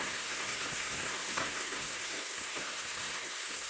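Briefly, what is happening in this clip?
Boiled bottle gourd pieces frying with onions and tempering in hot oil in a pan, stirred with a spatula: a steady sizzling hiss with light scrapes and taps of the spatula.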